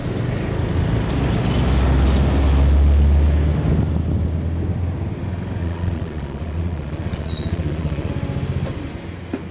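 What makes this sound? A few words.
motor scooter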